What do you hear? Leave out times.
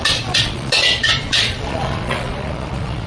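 Metal spatula and ladle clanging and scraping against a wok during stir-frying, in quick runs of sharp clanks.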